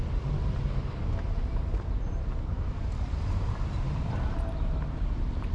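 Outdoor street ambience: a steady low rumble, with faint distant voices.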